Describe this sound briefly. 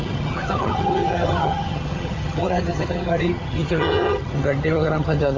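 A steady low rumble of vehicle noise under voices.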